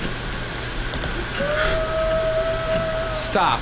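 A few faint computer mouse clicks about a second in. A faint steady tone follows for about two seconds, and a short falling vocal sound comes near the end.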